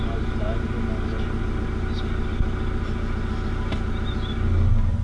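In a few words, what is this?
vehicle engine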